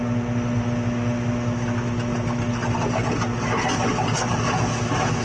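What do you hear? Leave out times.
An engine running steadily nearby, a low even hum with a few overtones that shift slightly in pitch now and then.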